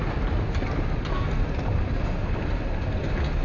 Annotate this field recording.
SoundWalk, Enter the MRT station, Across the walk to the platform, (Sound and Taiwan -Taiwan SoundMap project/SoundMap20121129-12), Binaural recordings, Sony PCM D50 + Soundman OKM II